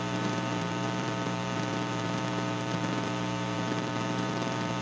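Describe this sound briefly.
Steady electrical mains hum and buzz with many overtones, loud and unchanging, as if the recording holds only line noise.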